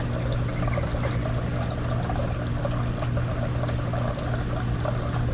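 Steady low hum with a constant trickle of running water over it.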